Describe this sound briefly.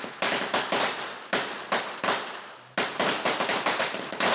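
A long string of firecrackers going off on pavement: a rapid, continuous volley of sharp bangs and crackles.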